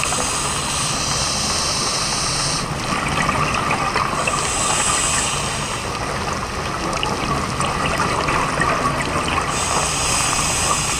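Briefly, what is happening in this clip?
Scuba divers breathing through their regulators, heard underwater.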